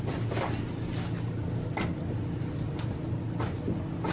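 Clear plastic wrap crinkling, with a few short sharp crackles, the strongest about two seconds in, over a steady low hum.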